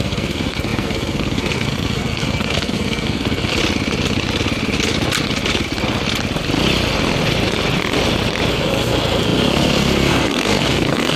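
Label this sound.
dirt bike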